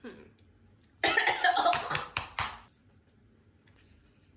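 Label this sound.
cough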